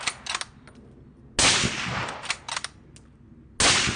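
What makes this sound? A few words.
rifle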